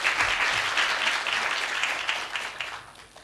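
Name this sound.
applause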